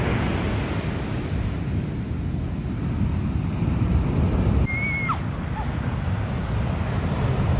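Ocean surf breaking and washing up the beach, a steady rush throughout. About four and a half seconds in, a brief high call with a short falling squeak sounds over it.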